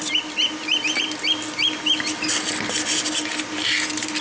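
Newly hatched Cobb 500 broiler chicks peeping, a fast steady run of short high chirps, about four a second. A steady low hum and some light rustling sit underneath.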